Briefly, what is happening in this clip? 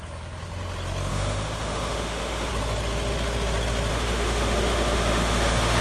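Diesel farm tractor's engine running as it hauls a load through a muddy field, growing steadily louder as it approaches and passes close by, with a rising rush of noise at its nearest point.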